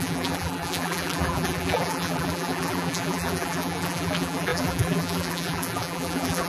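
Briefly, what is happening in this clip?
Steady rain falling on a flat tiled rooftop: an even hiss with scattered sharp ticks of nearby drops.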